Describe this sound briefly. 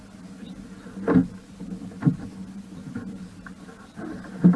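Irregular knocks and bumps on the fibreglass hull of a Laser sailing dinghy, carried through the deck, as the boat is handled and climbed into in shallow water.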